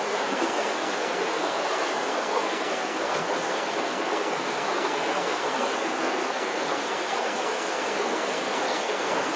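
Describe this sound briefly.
Shallow stream flowing over rocks: a steady, even rush of water.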